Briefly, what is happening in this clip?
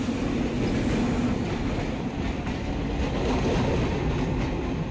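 Express passenger train passing close by.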